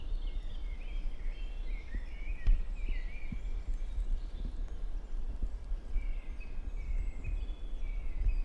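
Small songbirds chirping and twittering in short, repeated high calls over a steady low wind rumble on the microphone.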